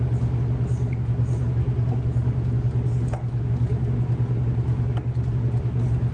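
Steady low machine hum with a few faint light clinks of a pastry brush against a ceramic bowl while egg wash is brushed onto dough.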